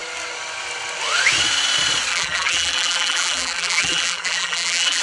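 Power drill spinning a fishing reel at fast speed to strip line off the spool. About a second in, the motor speeds up sharply into a high whine that dips in pitch and climbs back twice.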